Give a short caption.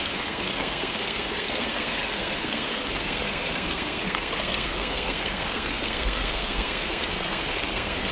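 Stream water flowing steadily, a continuous rush and trickle of running water.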